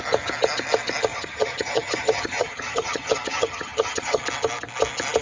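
A small model beam engine running steadily, beating in an even rhythm of about four strokes a second.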